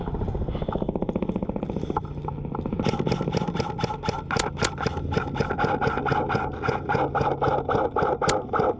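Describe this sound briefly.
Airsoft electric rifles firing full-auto bursts.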